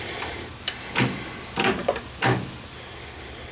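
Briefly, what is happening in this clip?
Steel hand tools and parts clinking and knocking as they are handled around a lathe's carriage and tool tray: scattered separate knocks.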